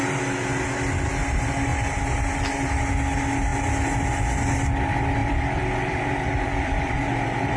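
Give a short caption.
Steady mechanical hum of a small desktop evaporative air cooler and its fan.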